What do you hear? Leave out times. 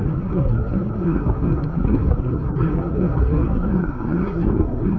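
Steady low rumble of wind buffeting the microphone of a bike-mounted camera on a slowly climbing road bike, with road noise and a few faint clicks.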